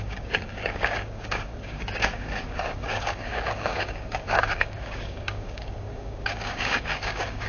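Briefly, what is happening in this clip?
Metal detector beeping over a buried target.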